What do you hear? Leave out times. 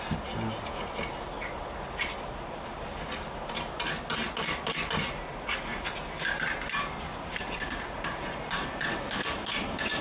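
A hand scraper working old gasket material off the crankcase mating surface of a Yamaha YZ125 two-stroke engine, in quick repeated scraping strokes.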